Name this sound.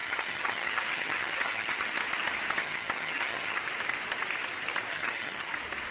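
applause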